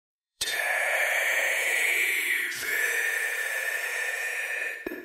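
A person's drawn-out, breathy whisper in two long parts of about two seconds each.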